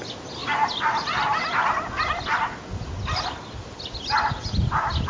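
Small dogs barking back and forth in two runs of yapping barks, the second toward the end: dogs in neighbouring yards calling to each other.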